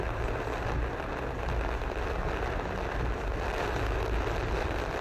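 Heavy rain and road water heard from inside a car driving slowly through a flooded street: a steady hiss of rain and tyre spray over a low rumble from the car. It swells a little about four seconds in.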